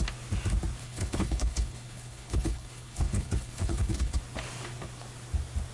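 Computer keyboard being typed in uneven clusters of key clicks, with short pauses between them, over a steady low hum.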